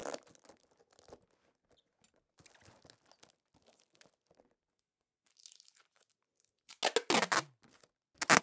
Sound effects > Other mechanisms, engines, machines
Working with scotch tape